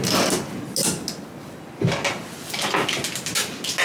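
Plastic clothes hangers clacking on a wardrobe rail and against each other, with clothes rustling as garments are hung and moved. It comes as a string of short, irregular clatters, the loudest near the end.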